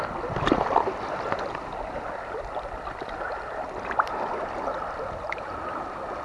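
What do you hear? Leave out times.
Shallow stream running and gurgling over a stony bed, with small splashes and drips as a brown trout is held in the current and released.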